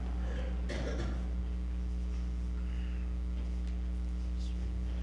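Steady low electrical mains hum carried through the microphone and recording chain, with a short faint sound about a second in.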